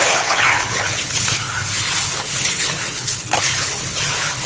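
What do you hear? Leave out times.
Hands crunching and crumbling dry, gritty sand and gravel in a tub: grainy rustling with clusters of sharp crunches as lumps break and grit pours back down.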